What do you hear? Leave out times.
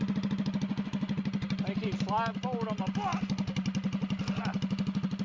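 Small single-cylinder clone engine running through its newly built exhaust pipe, holding a steady note.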